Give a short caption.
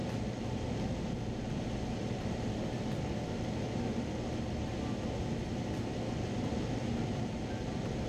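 Cessna 172's piston engine and propeller running steadily in flight, heard from inside the cabin as a constant low drone with wind noise.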